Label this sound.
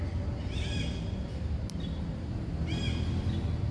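animal call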